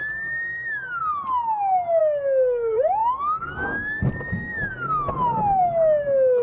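Police car siren on a slow wail: each cycle climbs quickly in pitch for about a second, then slides down slowly for about two seconds, heard twice. A few dull knocks sound underneath about halfway through.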